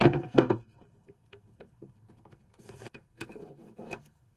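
Pencil and straightedge scraping and tapping on a wooden plinth board while a cut line is marked out: faint scattered scratches and light ticks. A few louder knocks come in the first second.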